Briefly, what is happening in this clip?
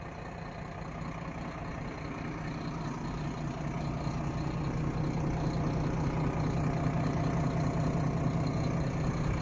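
Volvo FM 11.370's 11-litre six-cylinder diesel engine idling steadily.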